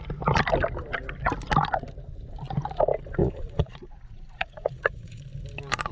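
Water sloshing, splashing and bubbling around a camera held at the sea surface as it dips in and out of the water, with a steady low rumble and many short irregular crackles.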